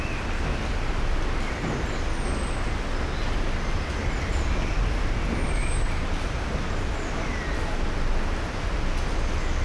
Maribor, Mariborski Otok - upper floor, terrace, raindrops, umbrella